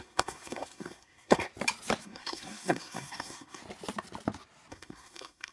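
Cardboard packaging being handled: a string of irregular taps, scrapes and rustles as a small card sample packet is slid out of its box.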